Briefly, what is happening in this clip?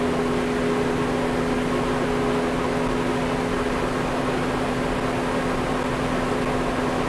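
Mercury F200 200-hp outboard running near full throttle as the boat nears top speed, a steady hum of unchanging pitch over the rush of wind and water.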